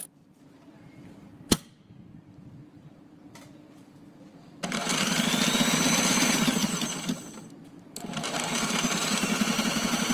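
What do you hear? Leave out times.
Sailrite sewing machine with a jumper foot stitching fabric, a rapid, even run of needle strokes.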